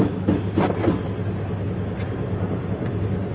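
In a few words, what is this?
machine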